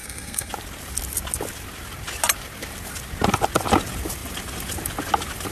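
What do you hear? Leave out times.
Scattered light clicks and taps from handling succulent cuttings and pots, over a low rumble of wind on the microphone.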